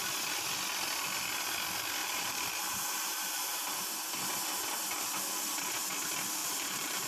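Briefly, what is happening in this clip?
Oxy-fuel cutting torch on a CNC cutting machine giving a steady, loud hiss as it flame-cuts 20 mm mild steel plate.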